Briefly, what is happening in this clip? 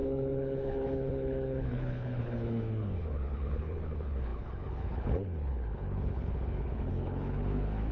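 Motorcycle engine heard from the rider's own bike in traffic.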